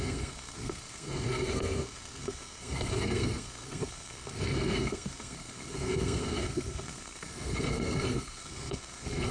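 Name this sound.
sewer camera cable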